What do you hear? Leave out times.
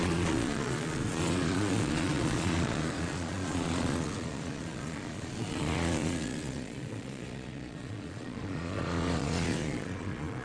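A pack of racing karts with single-cylinder four-stroke clone engines running hard around a dirt oval, the buzz swelling as the karts pass by and fading between passes, several times over.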